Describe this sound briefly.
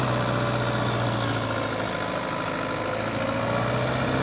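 Mahindra Yuvo 575 4WD tractor's diesel engine labouring under load as it drags a loaded trailer through deep mud.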